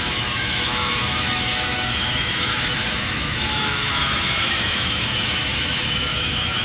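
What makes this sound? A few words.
machinery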